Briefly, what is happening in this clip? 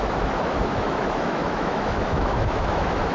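Steady rushing of a clear mountain stream running over stones, with gusts of wind buffeting the microphone.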